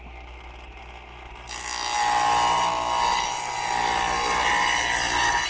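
DeWalt radial arm saw running, then about one and a half seconds in its blade bites into a plywood board as the saw is pulled across it to cut a dado, the cut much louder than the motor's steady hum.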